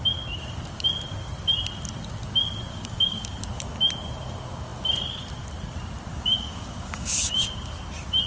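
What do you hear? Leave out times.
Spring peepers calling.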